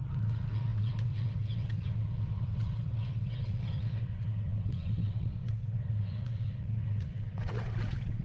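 A steady, low engine drone from a motor running, holding one pitch throughout, with a brief rustle about seven and a half seconds in.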